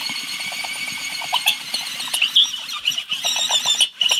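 Cordless drill driving a step bit through the steel lid of a Weber Smokey Mountain smoker, enlarging the thermometer hole to 13/16 inch. The motor whirs under a wavering high squeal from the bit cutting the metal. It eases off briefly twice near the end.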